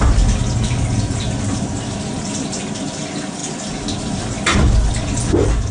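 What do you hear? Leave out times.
Water hammer in a boiler room's hot-water piping: a series of sharp knocks and bangs in the pipes, scattered and in small clusters. The plumber suspects the kitchen faucet as the cause.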